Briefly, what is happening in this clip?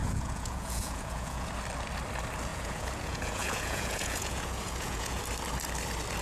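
Wind buffeting a phone microphone on an open snowy road, a steady low rumble with scattered crackles and clicks.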